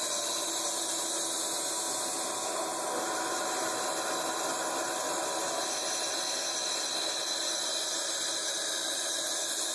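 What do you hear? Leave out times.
High-speed milling spindle whining steadily as a small cutter machines into the side of a metal tube held in a chuck, with a high cutting squeal.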